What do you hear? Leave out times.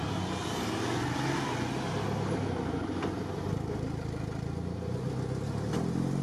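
Off-road truck engine running steadily under way.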